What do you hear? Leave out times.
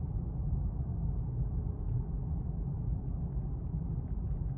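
BMW 750iL V12 heard from inside the cabin while driving: a steady low engine and road rumble.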